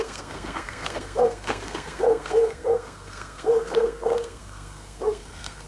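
A dog barking repeatedly, in groups of two to four short barks.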